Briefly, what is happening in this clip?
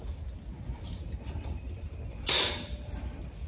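A few sharp metal clicks from locking pliers being clamped, snapped open and repositioned on a broken stud in a cast-iron cylinder head.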